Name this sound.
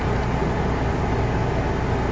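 car engine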